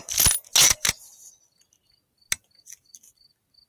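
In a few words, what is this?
rifle shot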